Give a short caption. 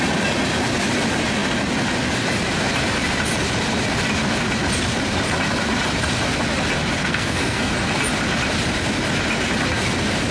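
Freight train of tank cars, open-top hopper cars and boxcars rolling past: a steady, loud rumble of steel wheels on rail, with wheels clicking over the rail joints.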